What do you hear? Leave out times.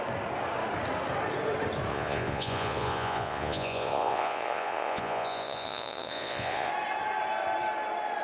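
Live sound of a basketball game in a large gym: the ball bouncing on the hardwood court and players' and spectators' voices echoing in the hall.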